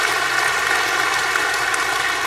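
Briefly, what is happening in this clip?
Audience applauding.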